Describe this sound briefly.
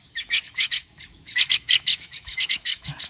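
Young bulbuls begging while being hand-fed.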